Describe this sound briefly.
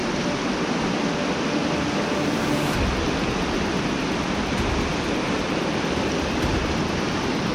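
Creek water rushing steadily over shallow rapids and rock ledges: a constant, even hiss of moving water.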